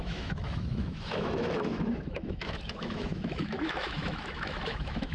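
Wind buffeting the microphone over river water slapping against an aluminium boat hull, while a large catfish is hauled to the side by hand and splashes at the surface.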